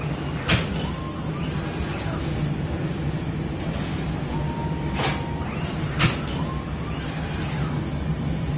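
Conveyor flatbread oven machinery running with a steady hum, with short squeaks recurring every few seconds and a few sharp clacks, about half a second in and twice more around the middle.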